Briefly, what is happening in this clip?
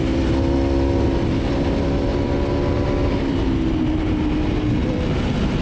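Engine of an Aprilia sport motorcycle running at speed with wind rush. Its pitch rises and falls several times as the throttle opens and closes.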